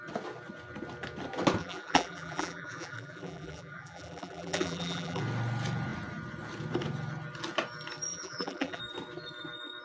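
Cardboard packaging of an electric grill being handled and opened: the rustling and scraping of cardboard, with several sharp knocks and taps as the box is pulled and lifted.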